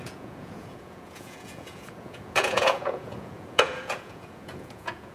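Thin sheet metal rattling and clanking against the steel of a box and pan brake as it is handled and fed in. A cluster of clanks comes about two and a half seconds in, then a sharp metallic knock that rings briefly.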